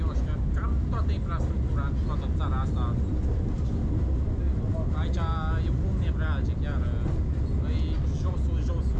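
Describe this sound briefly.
Interior of a Malaxa diesel railcar under way: a loud, steady low rumble of engine and running gear, with occasional knocks from the track and people talking over it.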